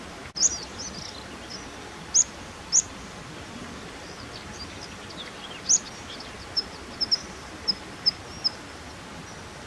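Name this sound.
bird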